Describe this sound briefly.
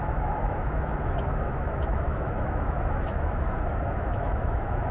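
Steady rumble of highway traffic, a constant wash of low noise with no single vehicle standing out.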